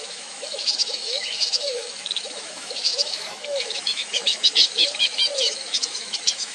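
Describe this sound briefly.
Chorus of small wild animal calls: many quick high chirps overlapping.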